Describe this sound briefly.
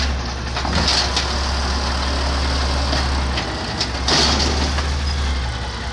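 Diesel engine of a side-loading garbage truck running as the truck pulls up and stops, with several short air-brake hisses.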